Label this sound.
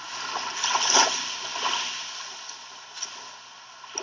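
ocean waves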